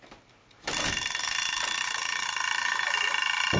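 Electric bell ringing steadily for about four seconds. It starts abruptly about half a second in and cuts off suddenly, with a couple of low thumps near its start and end.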